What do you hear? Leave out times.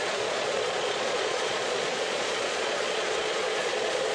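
O-gauge three-rail model trains running on the layout: a steady, even whir of the locomotives' motors and metal wheels rolling on the track.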